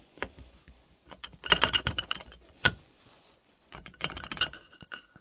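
Steel parts of a lathe's 5C collet drawbar and handwheel assembly clinking and rattling as it is taken apart by hand. A burst of rattling clinks comes about one and a half seconds in, then a single sharp clink, then another burst near the end with a brief metallic ring.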